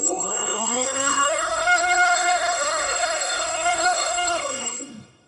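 MultiStar V-Spec 2205 2350 kV brushless racing-quad motor turning a 5x4.5 Dalprop prop on a 3-cell pack on a thrust stand: a loud whine that rises in pitch for about two seconds as it spins up, holds steady for nearly three seconds, then winds down and stops about four and a half seconds in.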